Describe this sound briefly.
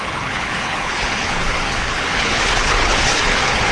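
Wind gusting against an outdoor microphone, buffeting and rumbling over a steady hiss.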